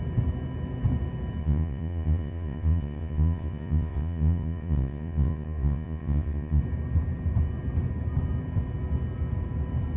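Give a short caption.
Inside the cabin of an Embraer ERJ-145XR, its rear-mounted Rolls-Royce AE 3007 turbofans running: a loud, steady low rumble with a steady engine whine on top.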